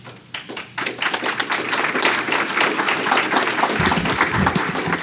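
Audience applauding. The clapping starts about half a second in and dies away near the end.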